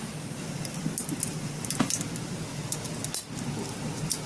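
Stainless steel link bracelet and folding clasp of a Seiko Sumo dive watch clicking and clinking as they are handled: about six sharp metallic clicks, the loudest a little past three seconds in.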